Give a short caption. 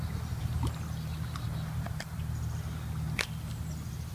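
Small birds chirping faintly over a steady low hum.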